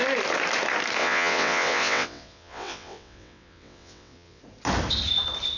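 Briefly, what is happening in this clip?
Two table tennis rallies: the ball clicking quickly back and forth off the bats and table.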